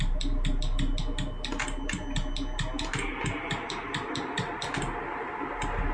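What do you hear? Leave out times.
Computer keyboard keys and mouse buttons clicking in a quick, irregular stream over a low steady hum, as keyboard shortcuts such as Ctrl+Z (undo) are pressed during mouse sculpting.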